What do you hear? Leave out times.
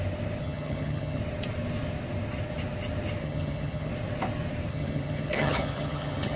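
Milling machine running steadily with a constant whine.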